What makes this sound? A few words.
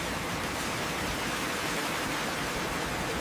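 pouring liquid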